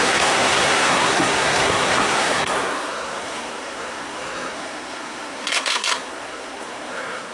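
A camera shutter fires three times in quick succession about five and a half seconds in, a short burst. Before it, a steady hiss stops abruptly about two and a half seconds in, and two faint short chirps follow near the end.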